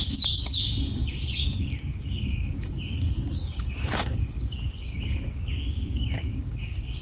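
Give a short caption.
Songbirds chirping, many short repeated calls.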